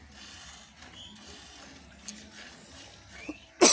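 A Murrah buffalo being hand-milked makes one short, loud sound just before the end, over a faint, steady low hum.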